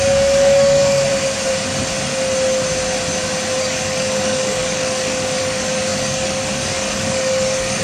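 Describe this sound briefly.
Steady machine drone: a single held whine that wavers slightly in pitch over an even rushing hiss.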